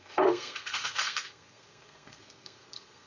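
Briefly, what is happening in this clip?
Cordless drill driving square-drive screws into plywood. The motor runs in bursts.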